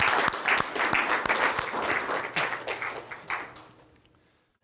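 Lecture-hall audience applauding, a dense patter of many hands clapping that fades away to near silence about four seconds in.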